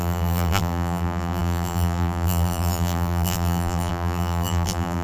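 A few light metallic clinks from small objects being handled, over a steady low outdoor rumble with a faint hum.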